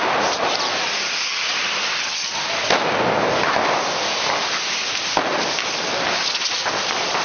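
Hand-held 'coets borratxos' (drunken rockets) hissing and whooshing without a break as they spray sparks, with two sharp bangs, about three seconds in and again about five and a half seconds in.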